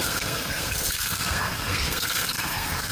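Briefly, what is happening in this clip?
A hand sloshing and squeezing soaked rice in water in a metal pot, making irregular wet splashes and drips.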